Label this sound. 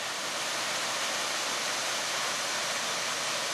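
ambient noise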